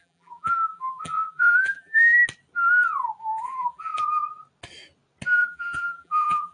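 A person whistling a tune: a string of short notes stepping up and down, with a gliding drop in pitch about two and a half seconds in.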